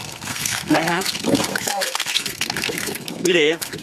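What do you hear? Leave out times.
Small hand rake scraping and prying among oyster shells: a dense run of small clicks and crunches between short bursts of talk.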